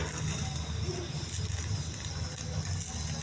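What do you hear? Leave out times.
Eggs frying in a hot pan without oil or ghee, with a steady sizzle and scattered faint crackles.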